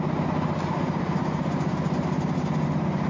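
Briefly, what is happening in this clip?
Diesel train's engine running under power, heard from inside the passenger carriage as a steady drone.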